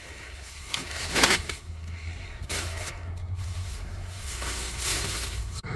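Thin plastic shopping bags rustling and crinkling as they are handled, in several short bursts, over a low steady hum that stops near the end.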